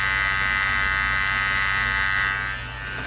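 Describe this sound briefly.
Electric hair clippers running with a steady buzz during a haircut.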